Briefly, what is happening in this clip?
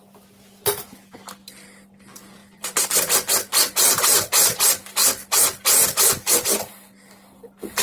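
Festool cordless drill boring into a wooden newel post.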